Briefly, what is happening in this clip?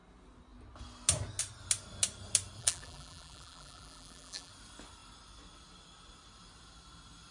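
Gas stove burner being lit: a steady hiss of gas comes in.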